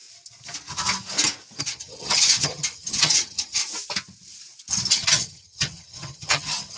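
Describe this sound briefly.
Calves and a cow moving and feeding in a barn stall: a run of irregular knocks, rustles and clatters.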